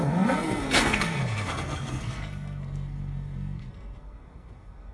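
Sport motorcycle engine revving up and down twice as the bike wheelies, with a sharp crash about a second in as the bike hits the pavement. The engine keeps running low for a few seconds after the crash, then stops.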